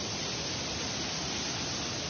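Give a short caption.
Loud, steady rush of white water pouring down a steep concrete canal cascade, churning into foam.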